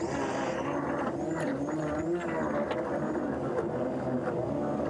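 Countertop blender motor running steadily, a continuous hum, as it purées chunks of raw vegetables.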